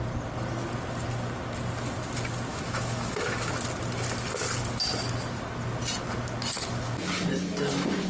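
Garden digging fork and a leafy plant being worked out of the soil, with a few scattered sharp knocks and rustles over a steady low hum.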